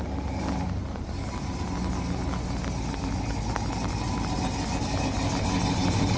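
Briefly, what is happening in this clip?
A classic car's engine running with a deep, steady rumble as the car rolls slowly past.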